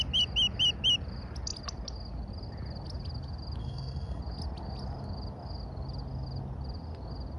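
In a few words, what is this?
quail chick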